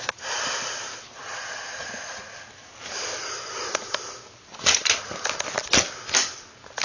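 Handling noise: sharp clicks and knocks of plastic toy train pieces, several close together from about four and a half to six and a half seconds in, the loudest thing here. Before them, soft hissing noise in long stretches.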